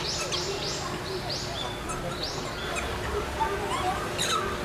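High-pitched animal calls: a quick series of short chirps that rise and fall, about eight in the first three seconds, then a single falling call about four and a half seconds in.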